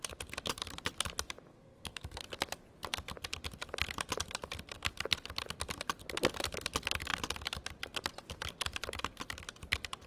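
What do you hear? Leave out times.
Typing on an ASUS ROG Claymore II mechanical keyboard with ROG RX Red linear optical switches and ABS keycaps: a fast, continuous clatter of keystrokes.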